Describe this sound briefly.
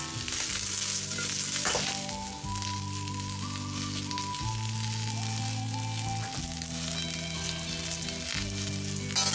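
Sliced onion, yellow bell pepper and scallion sizzling in a hot wok while a metal spatula tosses and scrapes them against the pan.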